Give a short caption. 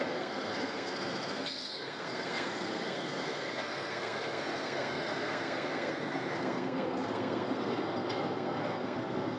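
Metal lathe turning a steel bar for motorcycle front sprockets: the cutting tool shears the spinning workpiece with a steady, harsh metal-cutting noise and thin high whining tones, broken by a couple of sharp ticks.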